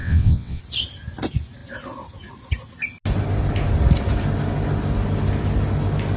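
A few short bird chirps over uneven low rumbling outdoors, with one sharp click about one and a half seconds in. After an abrupt cut just past three seconds, a steady low hum of indoor room noise.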